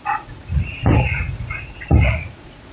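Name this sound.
pencil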